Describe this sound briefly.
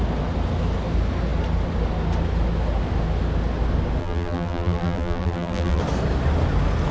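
City street traffic: a steady low engine rumble with road noise from motor vehicles.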